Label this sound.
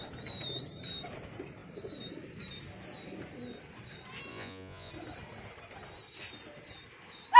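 human yell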